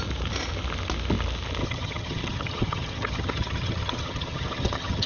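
Zirvak of meat, carrot and onion in a kazan sizzling and bubbling, with boiling water just poured in: a steady patter of small pops, with two sharper clicks near the start and about a second in.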